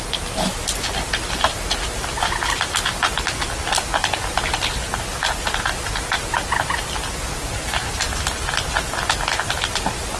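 An animal eating dry food from a stainless steel bowl: faint, irregular crunching and clicks of food and teeth against the metal, several a second, coming in spells.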